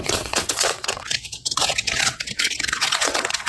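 Clear plastic packaging bag crinkling as it is pulled open and handled, a quick run of irregular crackles.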